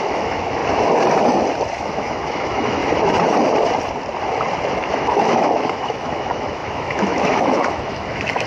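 Small waves washing and splashing against shore rocks, surging about every two seconds over a steady wash of water.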